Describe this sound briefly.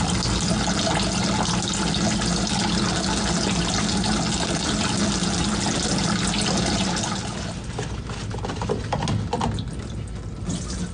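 Diesel fuel draining in a thin steady stream from the opened petcock valve at the bottom of a truck's fuel filter into a catch pan.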